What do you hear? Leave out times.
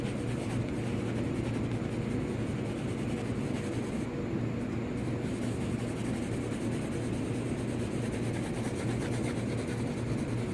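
Graphite pencil scratching on paper in quick, continuous scribbling strokes as tone is hatched in, over a low steady hum.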